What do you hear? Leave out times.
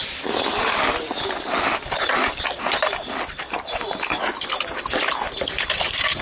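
A person eating noodle soup: chewing and slurping, with light clicks of chopsticks against a steel pot and a drinks can.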